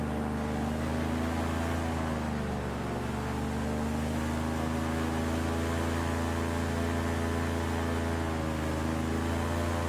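Airboat engine and propeller running steadily at low throttle. The pitch sags briefly about two and a half seconds in and again near the end as the throttle eases off and comes back.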